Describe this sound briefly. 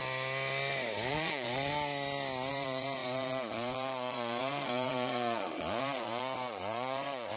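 Stihl MS 382 two-stroke chainsaw cutting into a sengon trunk at high revs, its pitch wavering as the chain loads up in the wood.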